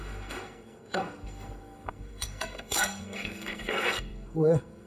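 Metal utensils clinking against cookware: a few sharp clinks, the loudest about three seconds in, followed by a short scraping.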